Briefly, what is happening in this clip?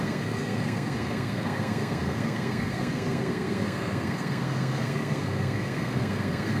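Steady car-cabin noise while driving on a slushy, snow-covered road: the engine's low rumble and the tyres on wet slush, with a thin steady whine running under it.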